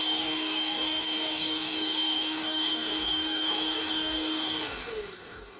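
Small Dirt Devil handheld vacuum cleaner running with a steady high whine, then switched off about five seconds in, its motor winding down and fading.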